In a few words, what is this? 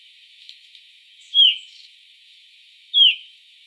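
chaffinch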